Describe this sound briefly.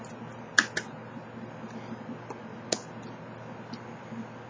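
A few sharp taps from hands meeting while signing.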